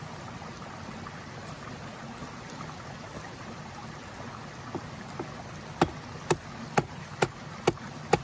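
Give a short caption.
Mountain stream running steadily.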